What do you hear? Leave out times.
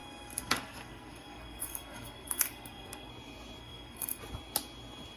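3D printer's fans running with a faint steady hum and thin whine. Over it come a handful of light clicks and taps as the flexible magnetic build plate is handled and peeled off the printer bed.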